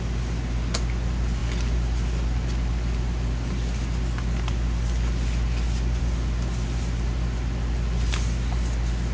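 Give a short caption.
Paper pages of a handmade junk journal being handled and turned, with scattered soft rustles and clicks over a steady low hum.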